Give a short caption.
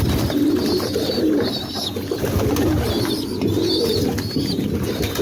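A flock of domestic pigeons cooing continuously, many birds at once, with scattered high chirps over the top.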